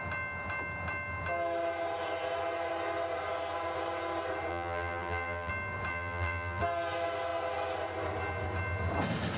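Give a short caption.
A freight train of tank cars rolling past close by, wheels clacking over the rail joints.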